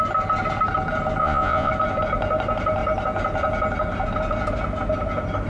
Mapesbury Rd, London, UK - Clapping for NHS
recording clapping for NHS from my window
23 April 2020, 19:59